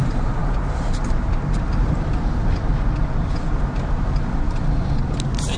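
Steady low rumble of road and engine noise inside a moving car's cabin, with a single click near the end.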